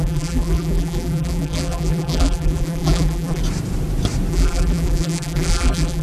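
Thin paintbrush stroking acrylic paint onto a canvas panel: a run of short, faint brushing strokes at an uneven pace, over a steady low hum.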